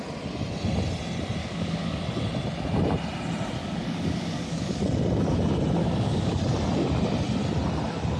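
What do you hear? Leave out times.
An Airbus airliner's jet engines rush with a faint high whine as it rolls along the runway after landing.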